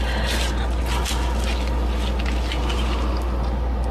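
Steady low hum of room background, with a few faint scattered ticks and a small tap about a second in.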